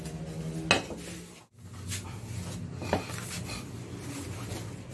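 A stiff sheet of flattened PVC pipe is handled on a plywood board, giving a sharp knock about a second in and another about three seconds in, over a steady low hum.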